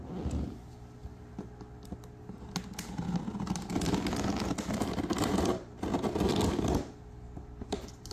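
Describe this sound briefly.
Scissors cutting the clear tape that seals a cardboard laptop box, and the box being handled and opened.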